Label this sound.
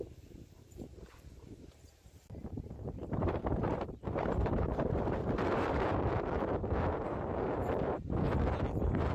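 wind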